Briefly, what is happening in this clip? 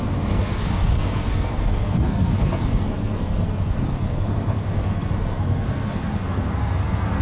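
Hydraulic excavator's diesel engine running steadily under load, with scattered knocks and crashes of demolition rubble being broken and dropped.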